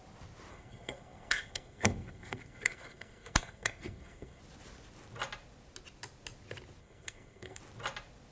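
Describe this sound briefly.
Metal parts of a Dorma Junior Office glass-door lock being fitted onto a glass panel and screwed together: faint, irregular clicks and taps, with a few sharper knocks.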